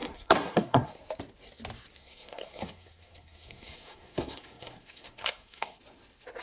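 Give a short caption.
Irregular metallic clicks and knocks with rustling as gloved hands pull battery cables and terminal hardware off a golf cart's lead-acid battery pack.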